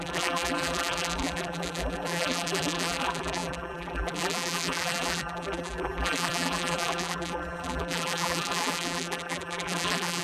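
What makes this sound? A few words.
freight train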